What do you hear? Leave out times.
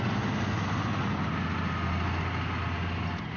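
Claas Axion 850 tractor's six-cylinder diesel engine running as the tractor drives across a field, its note rising and falling a few times, with a thin high whine riding above it.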